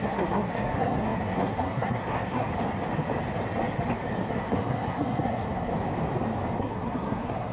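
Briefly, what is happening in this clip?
Double-headed narrow-gauge steam locomotives, the Double Fairlie James Spooner with Blanche, pulling a passenger train away: rapid exhaust beats and steam with the carriages clattering on the rails, fading as the train draws off.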